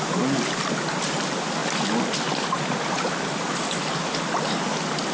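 River water flowing and lapping around a drifting inflatable PVC boat: a steady rush with scattered small ticks and plops.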